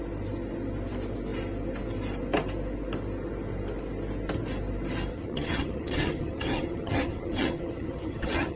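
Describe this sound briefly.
Metal spatulas chopping and scraping on a steel ice-roll cold plate, working an ice cream base with wheat crisps.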